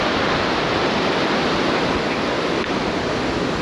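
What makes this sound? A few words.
surf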